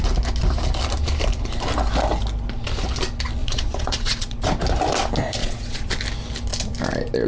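Foil Pokémon booster packs and plastic packaging crinkling and rustling as they are handled and lifted out of a cardboard box, with irregular light clicks and taps.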